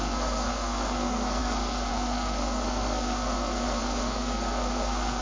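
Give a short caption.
Steady background hiss with a low electrical hum and faint steady tones, unchanging throughout: the noise floor of an open recording microphone.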